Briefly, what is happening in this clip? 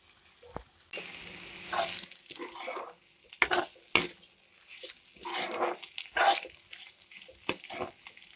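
Steel spatula scraping and knocking against a kadai in short, irregular strokes as chopped banana flower and goat fat are stir-fried.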